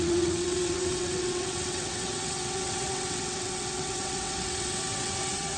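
1910 Stanley Steamer venting steam in a steady hiss, with a whistling tone above it that rises slowly in pitch.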